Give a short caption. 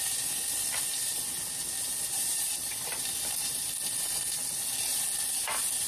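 Food sizzling in a frying pan while a utensil stirs it, with sharp clicks of the utensil against the pan.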